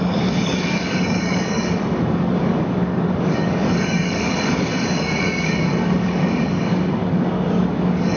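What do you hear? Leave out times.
EF64 electric locomotive and its sleeper train creeping into a terminus platform and braking to a stop.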